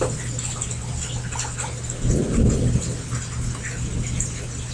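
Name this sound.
thunder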